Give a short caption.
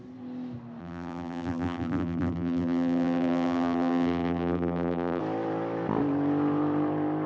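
Maserati MCXtrema's 3.0-litre twin-turbo V6 race engine accelerating hard on track, its pitch climbing and dropping through gear changes, with sharp cracks at the shifts.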